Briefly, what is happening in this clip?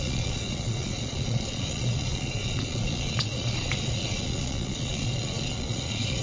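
Small ultrasonic cleaner running with a steady low buzz, with a few faint ticks in the first part.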